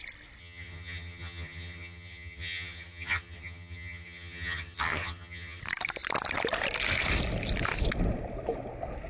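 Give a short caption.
Sea water splashing and sloshing against a waterproof action camera held at the surface by a swimmer, muffled and gurgling while it is under water.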